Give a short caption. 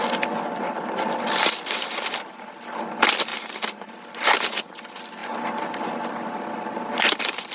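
Paper and translucent paper packaging sleeves rustling and crinkling in short, irregular bursts as they are handled and folded, with now and then a sharper tearing-like crackle.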